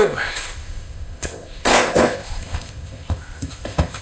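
Sealed trading-card packs being handled on a tabletop: a few light rustles and two short knocks close together about two seconds in, over a steady low hum.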